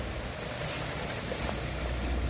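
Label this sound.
water splashing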